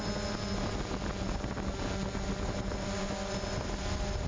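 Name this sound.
drone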